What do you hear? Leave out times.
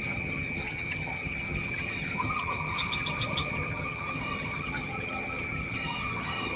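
Coconut milk cooking down in a wok until its oil separates, sizzling steadily, with a few light knocks of the utensils against the pan.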